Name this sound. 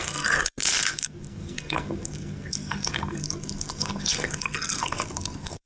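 chewing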